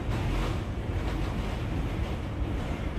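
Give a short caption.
Inside an R46 subway car in motion: a steady low rumble of wheels on rail and the running car.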